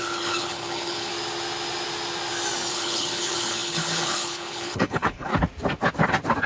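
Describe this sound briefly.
Table saw ripping pine pallet boards into staves: a steady motor hum under the blade's cutting noise, which wavers as the boards feed through.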